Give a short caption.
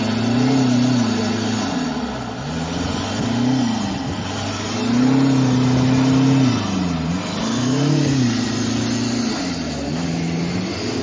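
Jeep Cherokee XJ's engine revving up and falling back over and over as its tyres spin in deep snow, the truck stuck and trying to churn its way free.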